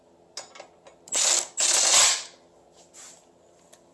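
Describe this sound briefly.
Cordless drill-driver running bolts in, in short whirring bursts repeated several times, with small metallic clicks of parts being handled between them.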